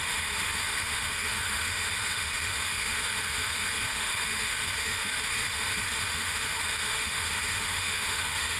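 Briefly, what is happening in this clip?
A-Stock hydroplane's two-stroke racing outboard running flat out, heard onboard with wind and water rush. The engine holds a steady high pitch.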